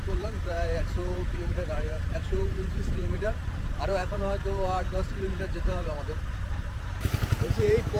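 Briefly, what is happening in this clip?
A man talking over the steady low rumble of a moving motorcycle and wind buffeting the microphone.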